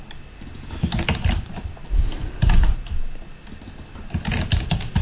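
Typing on a computer keyboard: irregular clusters of keystrokes with short pauses between them.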